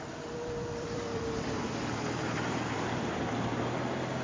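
Wind noise on the microphone with a distant outdoor tornado warning siren sounding a steady tone that fades out about one and a half seconds in. A low steady hum comes in soon after.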